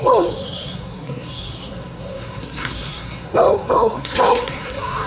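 A puppy giving short yips in two bursts, one right at the start and another a little past halfway, with a bird chirping briefly now and then in between.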